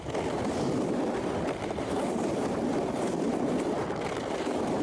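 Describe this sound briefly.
Sled sliding fast over crusted snow and ice while pulled by a traction kite, a steady rough scraping noise.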